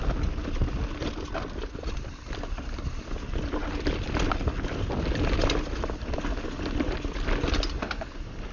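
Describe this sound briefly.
Mountain bike riding over rocky dirt singletrack: wind rumbling on the microphone and tyres rolling over dirt, with frequent sharp knocks and rattles as the bike hits rocks.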